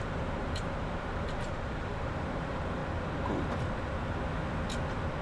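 Steady rushing flight-deck noise of a Boeing 737-800 in the climb, even throughout, with a few faint ticks.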